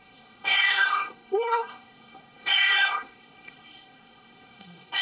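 A long-haired cat meowing repeatedly: three long, level meows, each followed by a pause, and a short rising meow right after the first.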